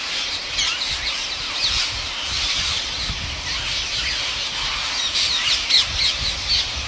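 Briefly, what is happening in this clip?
A huge flock of rose-ringed parakeets screeching, a dense, unbroken chorus of shrill calls, over a low rumble.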